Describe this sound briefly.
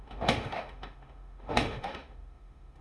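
Repeated kick-starting of a 2003 MBK Booster Spirit's 50 cc two-stroke scooter engine.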